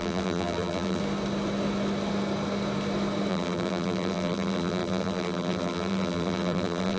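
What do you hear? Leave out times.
Hot air rework gun's blower running steadily, a low hum with a faint high whine, as it blows hot air to shrink heat-shrink tubing onto a power lead.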